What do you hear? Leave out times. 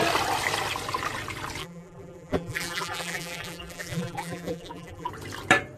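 Water pouring into a cooking pot over large pieces of camel meat and bone, in two pours.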